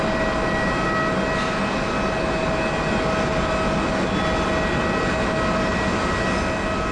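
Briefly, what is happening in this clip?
Jet airliner engines running steadily at low power, a constant whine over a broad rush.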